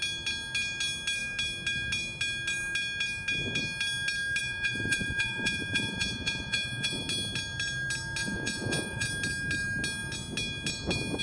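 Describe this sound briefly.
Westinghouse hybrid level-crossing bell ringing steadily as the crossing warns.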